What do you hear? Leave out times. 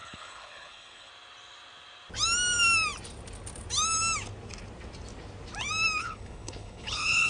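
Kittens meowing.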